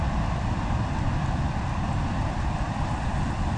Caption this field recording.
places small mics on dried bushes. rain is starting and a dam not so far...